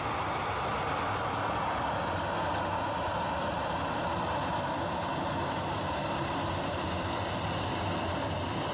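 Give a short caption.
Twin jet engines of a Boeing 737 running at taxi power as it moves onto the runway: a steady, loud rushing noise.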